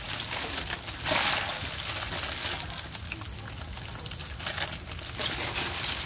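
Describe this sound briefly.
Gloved hands squeezing and tossing strips of sliced watermelon rind in a stainless steel bowl, making irregular wet squelching and crinkling sounds.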